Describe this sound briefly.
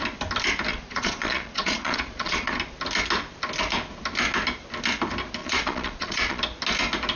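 Socket ratchet clicking in repeated short strokes as the 7/16 lock nut is run down on a cam arm pin of an Arctic Cat primary clutch.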